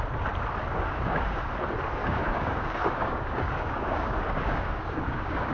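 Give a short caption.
Strong wind buffeting the microphone: a steady, rough rush without any clear tone, heaviest in the low end, rising and falling in gusts.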